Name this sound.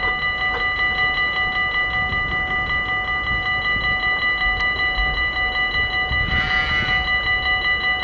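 crossing bell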